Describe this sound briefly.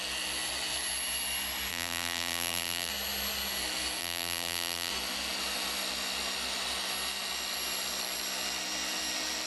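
Rupes LHR21 random-orbital polisher running steadily, its foam pad buffing compound into car paint: a steady motor whine with a high hiss over it.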